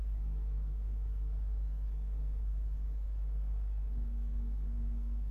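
Steady low hum of background noise, with a faint higher tone about three and a half seconds in that lasts about a second and a half.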